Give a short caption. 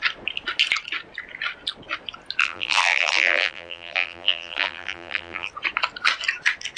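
Crisp, hollow fried pani puri shells crunching and being chewed, eaten one after another close to the microphone. A rapid run of sharp crunches and mouth sounds, with a few louder, longer crunches scattered through.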